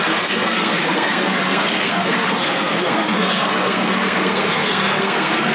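Steady background noise of distant road traffic, with a faint low hum, and a few faint, short, high-pitched bird chirps scattered through it.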